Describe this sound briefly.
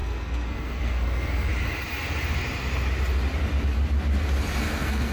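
Road traffic: a vehicle passing.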